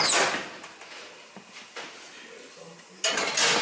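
Oven door opening with a burst of metal noise, then about three seconds in a ceramic baking dish clattering and sliding onto the oven's wire rack.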